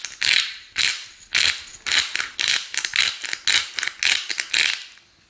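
A hand-twisted salt or pepper mill grinding over raw steaks: about a dozen short ratcheting crunches, roughly two a second, that stop shortly before the end.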